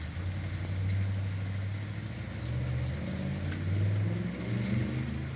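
A motor vehicle's engine running and accelerating, its pitch climbing in steps over the last few seconds, over the steady hiss of falling rain.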